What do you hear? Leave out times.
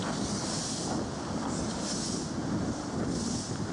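Narrow-gauge steam tank locomotive starting away from a standstill, steam hissing loudly from around its cylinders over slow exhaust beats.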